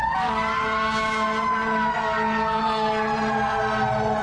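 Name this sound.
fire truck siren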